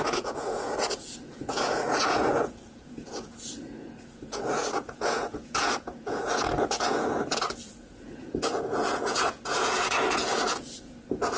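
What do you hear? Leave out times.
Felt-tip marker scratching over a sheet as cursive letters are written, in short irregular strokes with brief pauses between letters and words.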